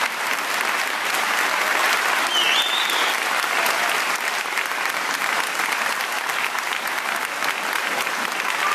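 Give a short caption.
Audience applauding steadily, a dense continuous clapping that neither swells nor fades.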